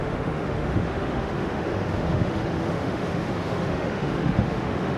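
Heavy hurricane-driven storm surf: a steady, continuous rush of many waves breaking on the beach.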